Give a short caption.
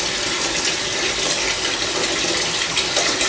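Kitchen tap running steadily into the sink.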